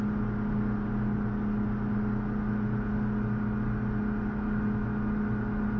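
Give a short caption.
JCB Fastrac 4220 tractor's diesel engine running steadily under load as it drives along a snowy road pushing a front snow plow, a constant even drone.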